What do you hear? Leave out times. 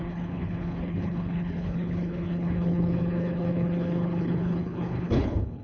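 Hydraulic power unit of a waste-paper baler running with a steady loud hum.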